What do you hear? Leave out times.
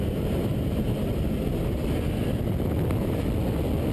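Suzuki B-King's inline-four engine running steadily at cruising speed, heard from a bike-mounted camera and mixed with a constant rush of wind and road noise.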